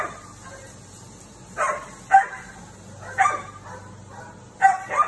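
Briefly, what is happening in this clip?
Husky barking at a cat: about a dozen short, sharp barks, several in quick pairs.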